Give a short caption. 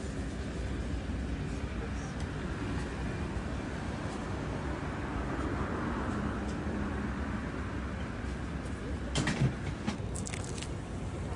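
Steady low background rumble.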